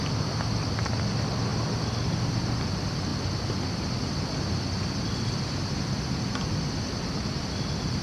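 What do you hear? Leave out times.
Steady high-pitched insect chorus over a low, even rumble, with a few faint ticks.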